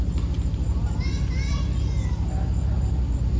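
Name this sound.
children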